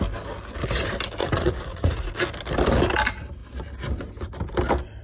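Clear plastic insert tray of a trading-card collection box crackling and clicking as it is pulled open, with the loudest cracks about a second in and near three seconds.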